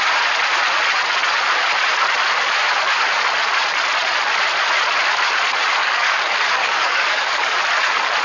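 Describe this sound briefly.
Steady, even rush of wind from the slipstream blowing over the microphone of a camera on an open-cockpit aircraft in flight, with no distinct engine tone standing out.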